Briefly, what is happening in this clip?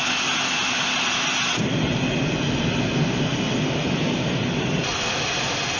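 The twin General Electric F404 turbofan engines of an F/A-18 Hornet run at low power on the ground.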